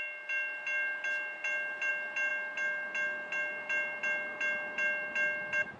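Railroad grade-crossing warning bell ringing fast and evenly, a little under three strokes a second, as the crossing gates come down. It cuts off about five and a half seconds in, when the gates are down.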